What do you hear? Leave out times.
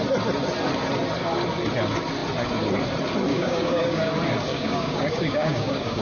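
Indistinct conversation from people nearby; the talk continues throughout with no other sound standing out.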